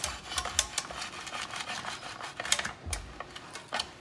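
A knife drawn through the slot of a plastic Pampered Chef Close & Cut slicer, cutting a chicken breast in half: a run of irregular light clicks and scrapes of blade on plastic, easing off about three seconds in.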